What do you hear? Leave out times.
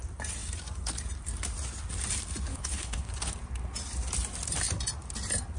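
Metal poker stirring and shoving burning logs in a brick wood-fired oven.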